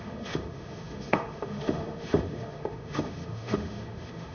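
Chef's knife dicing pineapple on a wooden cutting board: about a dozen light, uneven knocks of the blade striking the board.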